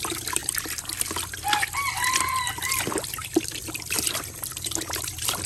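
Water pouring from a hose into a basin and splashing as whole snakehead fish are rubbed and rinsed by hand. A rooster crows once, about one and a half seconds in, lasting a little over a second.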